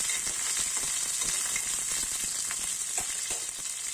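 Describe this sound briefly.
Fresh curry leaves sizzling loudly in hot oil with mustard seeds and chillies for a tadka tempering, with scattered crackles and a spatula stirring.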